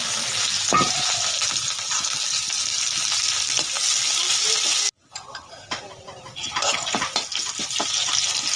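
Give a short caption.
Food sizzling as it fries in a steel wok, with a steel spatula scraping and clicking against the pan as it is stirred.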